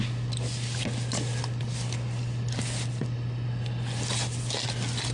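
Comic books being handled and pulled from a cardboard shipping box. Soft paper rustling and sliding, with two light sharp ticks about a second and three seconds in, and busier rustling near the end, all over a low steady hum.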